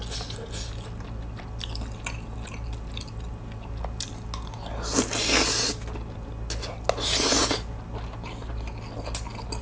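Close-up eating sounds of spicy bibim noodles with whelks: two loud slurps of noodles about five and seven seconds in, with wet chewing and small mouth and utensil clicks around them.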